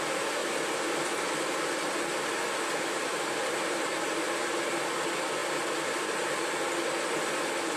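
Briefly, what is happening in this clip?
Samsung Ecobubble WF1804WPU front-loading washing machine running mid-cycle, a steady whirring hiss with a low hum.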